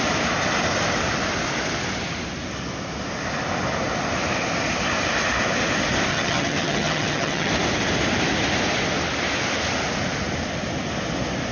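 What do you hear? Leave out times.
Atlantic surf breaking on a sandy beach.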